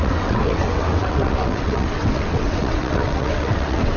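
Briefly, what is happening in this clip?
Escalator running, a steady low rumble and rattle with scattered clicks from the moving steps, over a faint steady hum.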